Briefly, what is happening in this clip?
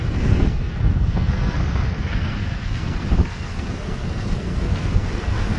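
Wind buffeting the microphone of a camera worn by a skier moving downhill, a steady low rumble, over the hiss of skis sliding on groomed snow.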